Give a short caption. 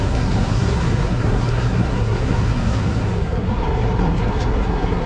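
Race car engine running loud and steady, its pitch sagging slowly.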